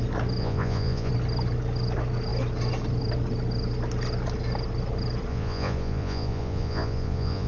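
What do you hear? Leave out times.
Insects singing in a steady chorus: a continuous high trill with a regular pulsing chirp a little lower, over a steady low hum and scattered faint clicks.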